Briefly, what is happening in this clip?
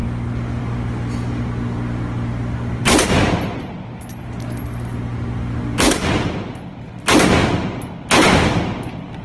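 AR-15 rifle shots echoing in an indoor range.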